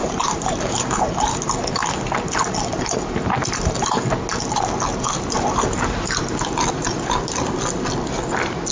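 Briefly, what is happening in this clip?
Close-miked chewing of chewy mozzarella cheese-filled rice cakes: a continuous run of small mouth clicks and smacks.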